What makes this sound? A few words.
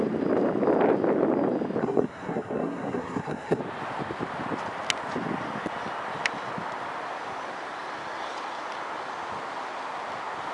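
wind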